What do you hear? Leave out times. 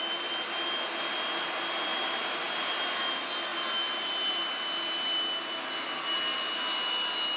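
Rock&Rocker 8½-inch dustless table saw running with a steady high whine over the rush of its built-in dust extraction, its 60-tooth blade ripping a knotty board lengthwise.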